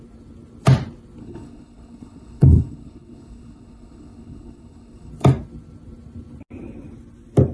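Four sharp knocks on a kitchen countertop, spaced a second or two apart, from fruit and the bird's 'bonking' against objects on the counter.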